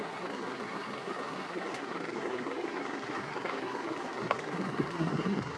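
Sikorsky S-64 Skycrane twin-turbine heavy-lift helicopter flying in, its rotor and turbine noise steady, growing louder with a stronger low rotor flutter near the end as it comes closer.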